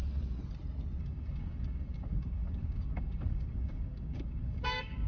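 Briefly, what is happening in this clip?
Low, steady rumble of a car's engine and road noise heard inside the cabin as it creeps along at low speed.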